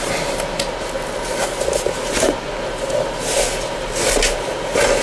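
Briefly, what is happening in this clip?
Hands sliding over and handling a cardboard box.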